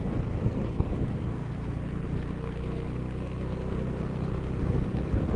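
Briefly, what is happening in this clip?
A vehicle's engine running steadily with tyre and road noise, heard from the moving vehicle itself.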